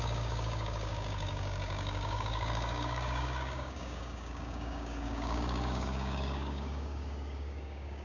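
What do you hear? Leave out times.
Zetor 6045 tractor's diesel engine running steadily.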